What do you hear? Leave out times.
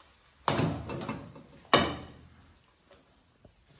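A wooden spoon scooping beans and peppers out of a non-stick frying pan and onto food in a ceramic bowl: a few sharp knocks of spoon on pan and bowl, each with a short scraping tail.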